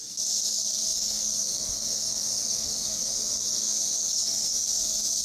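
Chorus of 17-year periodical cicadas (Magicicada cassini) singing together as a steady high-pitched buzzing drone. It starts about half a second in, swells slowly in level and eases off slightly near the end.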